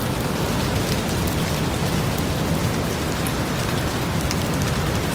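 Steady light rain falling and dripping through tree foliage, a continuous soft hiss with scattered single drops ticking.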